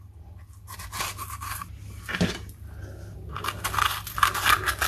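A knife cutting into a bell pepper as the core, membranes and seeds are cut out: crisp crunching and tearing, starting about a second in and getting busier near the end.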